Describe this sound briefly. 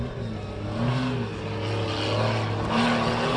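Off-road 4x4's engine revving in repeated rises and falls, the throttle blipped again and again, and growing louder.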